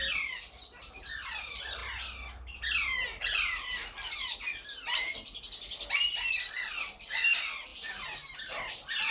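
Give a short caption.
A flock of Alexandrine parakeets squawking continuously, many short calls falling in pitch and overlapping one another.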